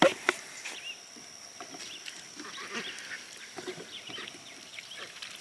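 Farm animals calling faintly in short scattered calls, with three sharp clicks between about half a second and half a second in.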